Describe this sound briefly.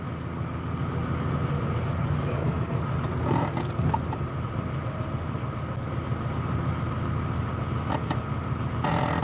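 Semi-truck diesel engine idling steadily.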